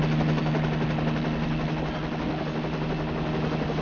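A steady low drone from a film soundtrack: one held low tone with fainter tones above it over a soft hiss, unchanging throughout.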